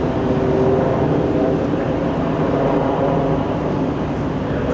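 Eurocopter EC175 helicopter flying past overhead: its twin turboshaft engines and rotors make a steady drone with several held tones.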